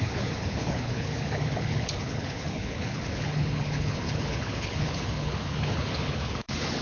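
Steady rushing outdoor noise with a low rumble underneath, cutting out for an instant near the end.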